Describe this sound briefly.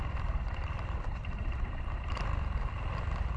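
Motorcycle engine running as the bike rides a rough, rutted dirt road, picked up by a camera mounted on the bike, with frequent knocks and rattles as it goes over bumps.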